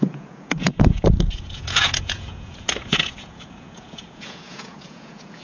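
Handling noises under a car during an oil change: a few sharp knocks about half a second in as the camera is moved and set down, then scattered short scrapes and rustles.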